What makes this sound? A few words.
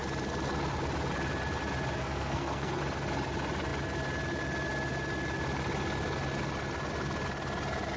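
helicopter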